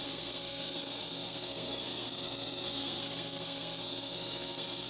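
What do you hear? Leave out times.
Low-amperage TIG arc welding stainless steel, a steady high-pitched hiss of the arc and argon shielding gas, at about 35 amps, which is too little current for the joint.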